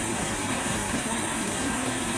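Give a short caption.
JCB 8026 CTS mini excavator's diesel engine running steadily while the machine works its hydraulics and slews.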